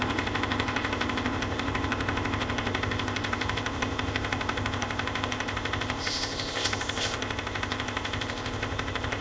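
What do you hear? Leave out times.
Film projector running: a steady mechanical whirr with a fine, rapid clatter, a constant hum and a thin high whine.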